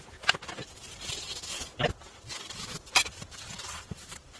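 A knife cutting through the ring of a tent's stove jack, overhead: three short, sharp cutting scrapes, the loudest about three seconds in.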